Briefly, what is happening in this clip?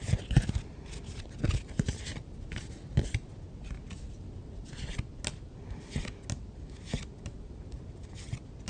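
Trading cards being handled.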